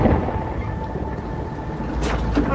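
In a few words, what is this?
movie trailer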